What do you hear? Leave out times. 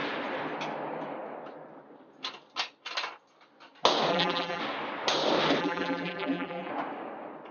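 Benchrest rifles firing single shots along a roofed firing line: about eight sharp reports at irregular intervals, each trailing off in a long echoing decay.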